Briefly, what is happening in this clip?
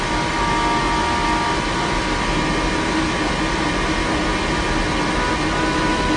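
Skoda Octavia vRS land-speed car's turbocharged engine under full load, heard inside the cabin.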